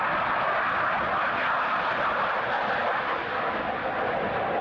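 Boeing F-15QA Eagle's twin jet engines at high power as the fighter climbs out after a touch-and-go: a loud, steady jet noise.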